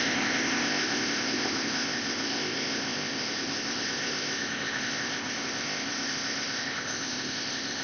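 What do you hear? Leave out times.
Hot-air rework station blowing steadily, a constant airy hiss over a low hum, while it melts solder to seat a replacement MOSFET on an engine control unit's circuit board.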